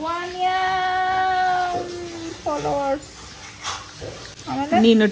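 A drawn-out vocal call held on one pitch for about two seconds, then a shorter falling call. Speech begins near the end.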